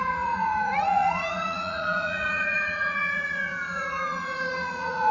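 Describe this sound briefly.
Fire truck siren wailing in slow, overlapping sweeps.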